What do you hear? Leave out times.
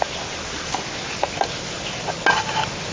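Steady soft hiss of rain, with sharp clicks and taps over it.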